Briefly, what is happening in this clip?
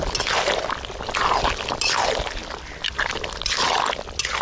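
Thick pork curry being stirred in a cooking pot, in repeated wet, squelching strokes.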